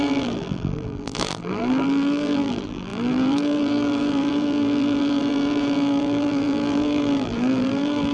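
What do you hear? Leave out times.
Polaris 9R snowmobile's two-stroke engine under hard throttle while climbing deep powder.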